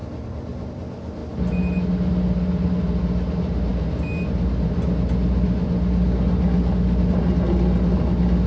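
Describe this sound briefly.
Maytag top-load washer spinning its stainless tub, the motor running with a steady hum.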